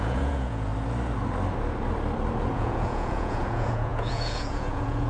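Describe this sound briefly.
Motor vehicle engines running.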